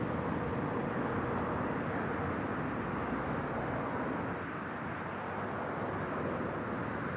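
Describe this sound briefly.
Steady road traffic noise from passing cars.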